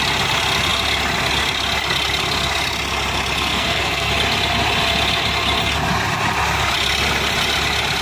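Diesel tractor engines running steadily under load as an Eicher 480 pulls, by chain, a Sonalika tractor stuck in mud.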